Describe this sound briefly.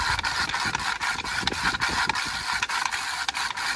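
Kite-line reel turning.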